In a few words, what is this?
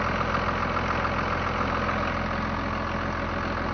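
tractor engine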